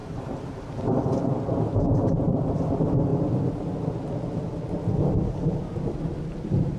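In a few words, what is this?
thunder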